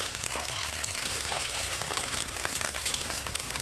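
Ham slices sizzling in oil on a flat steel griddle: a steady hiss with many small crackles and pops.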